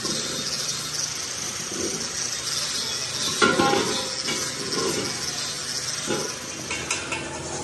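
Steel gas cylinders being handled and worked on by hand: irregular hollow metal knocks and clanks, the loudest a ringing clank about three and a half seconds in, over a steady hiss. Near the end come lighter metallic clinks over a low hum.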